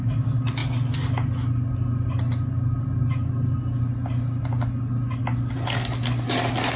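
A few faint, light clicks and taps at uneven intervals over a steady low electrical hum, with a small cluster of clicks near the end.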